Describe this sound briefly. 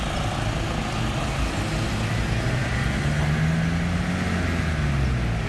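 Engine of a road vehicle running over a low traffic rumble.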